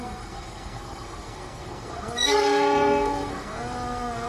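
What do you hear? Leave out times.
CC 206 diesel-electric locomotive running as it approaches.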